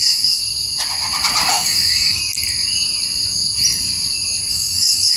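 A steady, high-pitched insect chorus drones on several pitches at once. A single sharp click comes about two and a half seconds in and a short rising chirp a second later. The sound cuts off suddenly just before the end.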